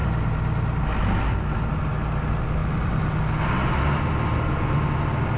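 Large farm tractor's diesel engine running steadily, heard from inside the cab, with a brief hiss about a second in and again around four seconds.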